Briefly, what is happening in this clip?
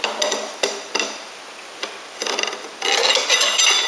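Steel drawbar being fed down through a milling machine's spindle: separate metal clinks with a light ring.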